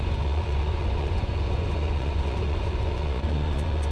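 FK9 Mark IV ultralight aircraft's piston engine and propeller running steadily at low taxi power, a low even rumble.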